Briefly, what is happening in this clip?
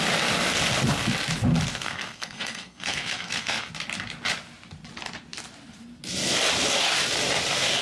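Unicharm DeoToilet cat-litter pellets poured from their bag into the plastic litter tray, a dense pattering rush in two long stretches. Between the pours the bag crinkles and a few pellets rattle.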